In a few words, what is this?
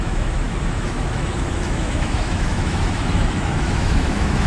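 ambient noise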